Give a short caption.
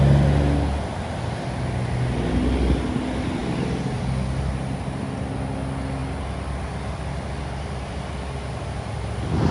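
Distant jet airliner taking off: a low engine rumble that swells and fades a few times.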